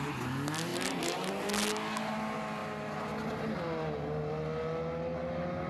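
A Honda Civic hatchback and an Acura Integra launching side by side in a street drag race, their four-cylinder engines revving up hard with the pitch climbing, then dropping at shifts about one and a half and three and a half seconds in. A few sharp cracks come during the launch.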